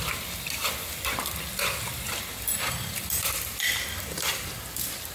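Metal chopsticks and utensils clicking and scraping against plates and a sauce dish in irregular taps, roughly two a second, over the faint sizzle of food frying in a wok on a tabletop gas stove.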